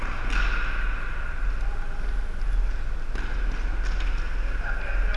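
Floor hockey play in a gymnasium: a few sharp clacks of plastic sticks and ball, with a steady low hum underneath.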